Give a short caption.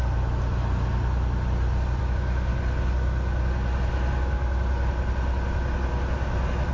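Semi-truck driving down the road: a steady low engine drone and road rumble, with a faint steady whine above it.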